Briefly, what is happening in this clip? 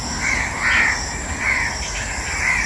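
Birds calling.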